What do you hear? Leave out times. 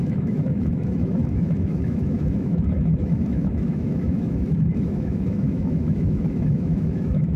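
Jet airliner taking off, heard from inside the cabin: the engines at takeoff power and the wheels on the runway make a steady, loud, deep rush of noise.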